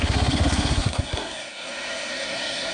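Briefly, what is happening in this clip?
Husqvarna 501 single-cylinder four-stroke enduro engine running steadily at low revs, with an even firing pulse.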